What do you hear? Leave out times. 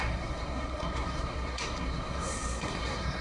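Beef keema frying in oil in a stainless steel pot, with a steady sizzle. A spoon clinks against the pot several times.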